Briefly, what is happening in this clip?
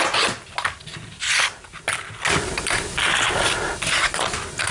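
A sheet of sandpaper being handled, rustling and scraping, among scattered clicks and knocks of tools and the knife being picked up and set down on a workbench.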